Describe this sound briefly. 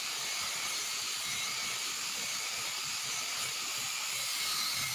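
Electric round-pad sander running while sanding a wooden cabinet door frame, a steady high whine with the pad scrubbing the wood.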